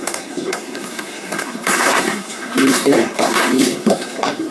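Metal parts of a meat grinder clinking and knocking as they are handled and lifted out of a cardboard box, among them the metal feed tray.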